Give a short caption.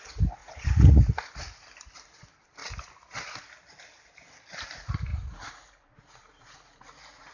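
Footsteps and rustling through dense grass and ferns.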